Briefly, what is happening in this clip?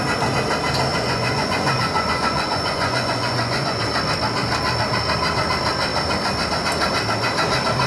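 A 1:24-scale model steam locomotive and its freight cars running steadily along the track.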